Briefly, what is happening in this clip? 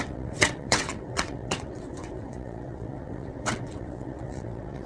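Tarot cards being drawn from the deck and laid down on a felt table mat.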